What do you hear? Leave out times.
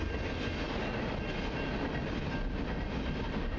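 Double-stack intermodal container cars of a long freight train rolling steadily past, steel wheels clattering over the rail joints, with a steady high tone running over it.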